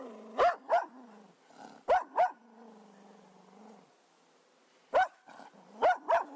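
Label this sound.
dog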